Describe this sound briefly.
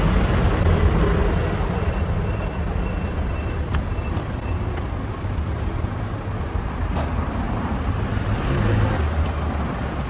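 Bread dough being handled on a stainless-steel worktable.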